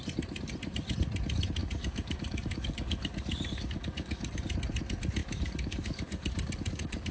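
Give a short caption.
A small engine idling steadily with an even, fast pulse.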